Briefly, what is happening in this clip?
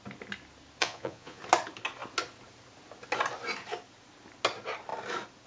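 Scattered light clicks, taps and rustles of handling at a sewing machine: linen fabric slid out from under the presser foot and metal scissors handled at the needle plate to cut the threads.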